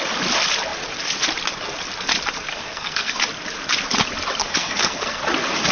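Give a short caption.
Wading through a creek in waders: water sloshing and splashing with each step.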